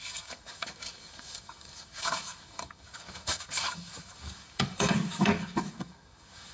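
Plastic knocks and rubbing as the corrugated rubber intake hose is worked off the plastic air filter housing and its cover is lifted away. A few scattered knocks, then a louder cluster of knocks and scraping about four and a half seconds in, lasting about a second.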